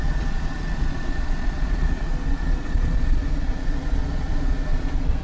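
Train lavatory's sensor-operated hand dryer blowing: its motor whine holds a steady pitch, then winds down about four and a half seconds in. The low rumble of the moving train runs underneath.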